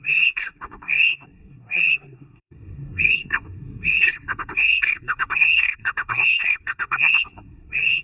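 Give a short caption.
Grey francolin (teetar) calling.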